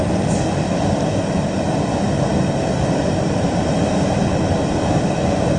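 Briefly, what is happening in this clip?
Forge fire burning with a loud, steady rushing noise, with a few sharp metallic clicks scattered through it.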